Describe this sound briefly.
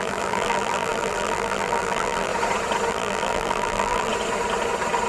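Belt-driven warp-beaming machine running steadily as its beam winds yarn, a continuous mechanical hum with a steady whine.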